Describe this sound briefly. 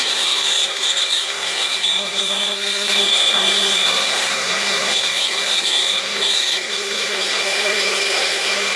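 CNC router spindle running a quarter-inch bit through a wooden board, a steady whine with the rushing noise of the cut and dust extraction.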